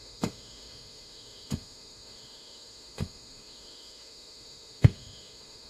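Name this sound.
digging bar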